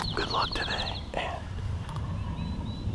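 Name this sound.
songbird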